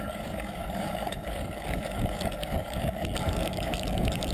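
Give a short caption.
Mountain bike ride on a dirt forest trail, recorded on the moving bike: steady wind rush and rumble on the microphone, with a few sharp knocks and rattles as the bike goes over bumps.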